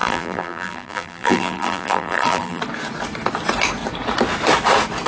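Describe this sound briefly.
A small cardboard product box and its packaging being handled and opened by hand. A few sharp taps and clicks come first.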